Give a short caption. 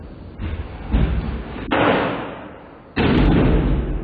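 Skateboard on a ceramic tile floor: a quick run of sharp clacks and knocks as the tail pops and the board clatters and lands on the tiles.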